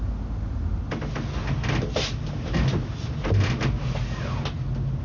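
Rustling and knocks as a person gets up and moves about a small room, with one louder thump about three and a half seconds in.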